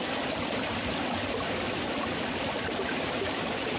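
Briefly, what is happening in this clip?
Shallow mountain stream running steadily over rocks, an even rushing trickle.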